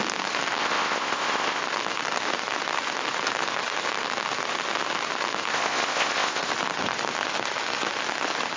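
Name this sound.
rain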